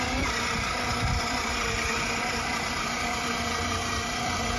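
Small electric motor of a toddler's battery-powered ride-on motorcycle, running with a steady whine that dips slightly in pitch about half a second in. The mother takes the sound for a battery that was not charged enough, so the ride-on won't go far.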